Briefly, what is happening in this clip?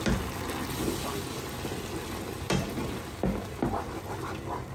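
Blended tomato mixture sizzling in a frying pan on top of the onions, stirred with a spoon that knocks and scrapes against the pan a dozen or so times.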